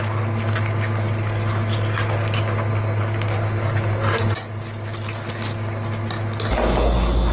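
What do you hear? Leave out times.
Chopsticks clicking against puri shells, plates and water bowls, with crisp pani puri shells being bitten and chewed, in scattered small clicks and crunches over a steady low hum.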